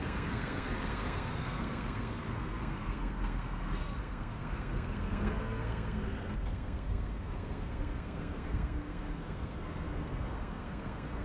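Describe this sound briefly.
City street traffic noise: a steady rumble of cars on a busy road.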